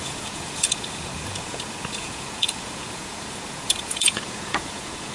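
A few faint, scattered clicks and ticks from fingers handling a 1:64 diecast model car, in an otherwise quiet room.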